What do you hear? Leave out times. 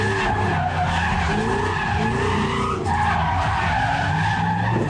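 SN95 Ford Mustang drift car sliding with its engine under load and its tires squealing almost without a break, the pitch of the squeal wavering as the slide changes. Heard from inside the stripped cabin.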